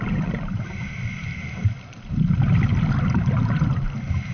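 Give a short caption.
Scuba diver breathing through a regulator underwater.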